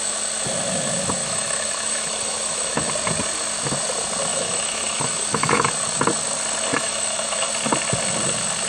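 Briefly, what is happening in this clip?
Steady hum.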